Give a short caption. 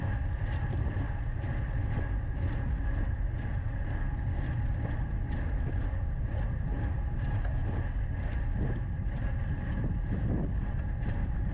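Wind rushing over the microphone and tyre-on-road rumble from a road bike descending at speed. Small ticks and knocks come through from the road surface, over a faint steady whine.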